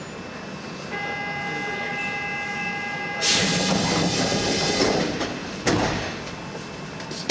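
Door-closing sequence on a stopped Osaka Metro 70 series subway train: a steady warning tone of several held notes sounds for about two seconds, then the doors slide shut with a loud rush of noise, ending in a sharp clunk about five and a half seconds in and a lighter click shortly after.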